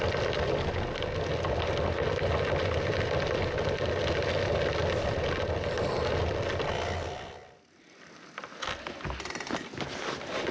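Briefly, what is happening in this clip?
Loaded gravel bike rolling over a rough, broken road: a steady tyre rumble with frequent small knocks and rattles.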